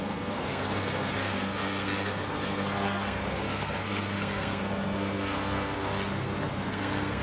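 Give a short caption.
Helicopter running steadily: a loud, even drone with a few steady low tones from the rotor and engine.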